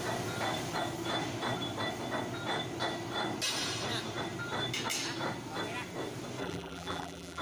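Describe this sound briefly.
Sicoma twin-shaft concrete mixer running empty on test.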